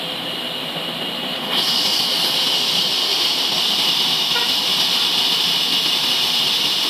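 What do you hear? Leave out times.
Large band sawmill running steadily with a high hissing whine.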